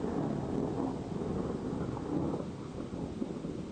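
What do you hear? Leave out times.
Thunder rolling.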